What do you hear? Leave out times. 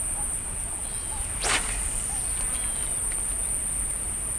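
Swamp ambience.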